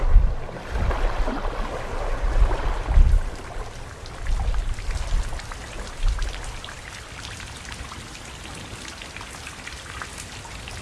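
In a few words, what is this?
sea waves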